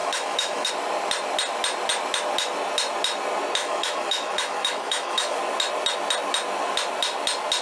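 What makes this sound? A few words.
hammer on anvil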